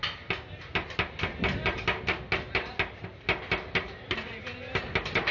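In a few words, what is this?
spatula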